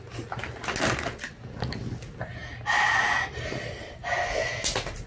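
A person breathing sharply in and out through the mouth, a loud hiss of air about three seconds in, to cool a mouth burning from a spicy chip. A few light crinkles of a chip bag come early on.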